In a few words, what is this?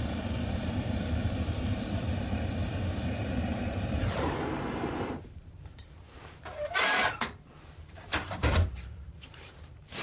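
plastic wrap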